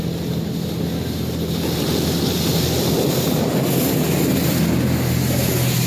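Car-wash water spray washing over a car's roof and rear window, heard from inside the cabin with a steady low hum under it. The spray gets a little louder partway through, and a sharp click comes near the end.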